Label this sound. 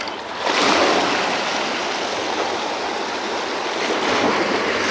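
waves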